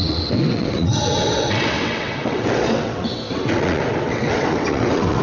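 Squash ball being struck by rackets and smacking off the court walls in a rally, sharp hits echoing around the enclosed court, with voices over it.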